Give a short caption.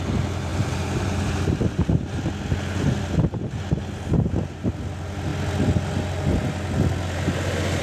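Diesel engines of hydraulic crawler excavators running steadily while a Sumitomo SH120 works to drive out of deep mud with a CAT excavator digging beside it.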